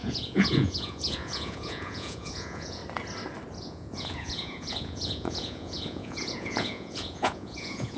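Small garden songbirds singing: quick runs of short, high chirping notes, each falling slightly in pitch, with brief pauses between runs.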